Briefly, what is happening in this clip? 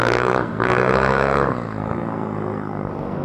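Small off-road vehicle engine accelerating hard, its pitch climbing, dropping back and climbing again through several gear changes.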